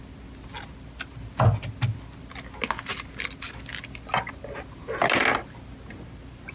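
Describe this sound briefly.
Rubber-gloved hands handling cloth in a plastic basin of indigo dye bath.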